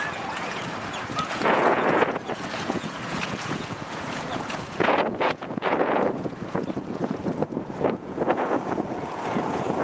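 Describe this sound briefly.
Wind buffeting a microphone outdoors: a steady rushing with gusts, changing abruptly several times.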